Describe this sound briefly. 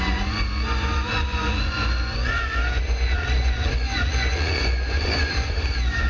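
Dune buggy engine running under load as the buggy drives over sand, its pitch rising and falling several times with the throttle. A heavy, fluttering rumble of wind buffeting the camera microphone lies under it.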